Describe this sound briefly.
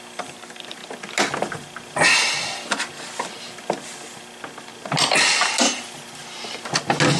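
Open-end wrenches clicking and clinking against a brass hose fitting as it is tightened.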